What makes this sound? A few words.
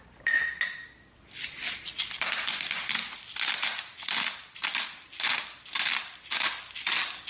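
salt grinder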